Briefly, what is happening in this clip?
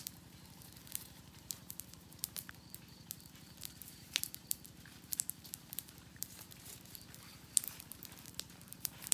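Wood campfire crackling, with irregular sharp snaps over a steady low background noise.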